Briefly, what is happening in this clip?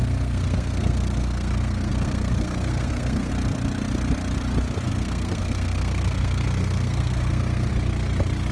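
Motorboat engine running steadily under way.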